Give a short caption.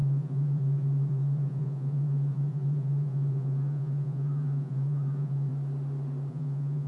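Large bronze Japanese temple bell (bonshō) humming as it dies away after a strike.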